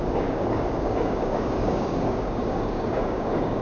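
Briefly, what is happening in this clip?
R62A subway cars running along an underground station platform: a steady, loud noise of steel wheels on rail.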